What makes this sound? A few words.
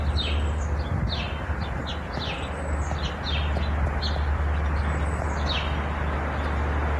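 bird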